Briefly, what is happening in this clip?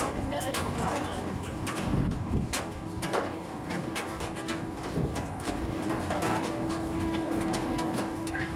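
Footsteps and clanks on a metal boat gangway as a line of passengers walks ashore, with crowd chatter.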